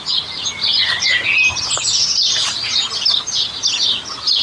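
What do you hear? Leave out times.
Small birds chirping and singing in the trees, a busy chorus of short, high notes, with a few lower, falling calls now and then.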